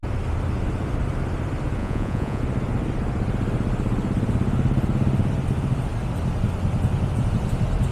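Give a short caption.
Road traffic running steadily: car engines idling and creeping in a slow queue, with a motorcycle among them, giving a continuous low rumble.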